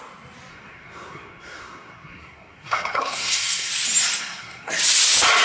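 One heavy stiff-legged deadlift rep with chains hung on the barbell: a loud rasping burst as the bar comes up, about three seconds in, and a louder one as it is lowered back toward the blocks near the end.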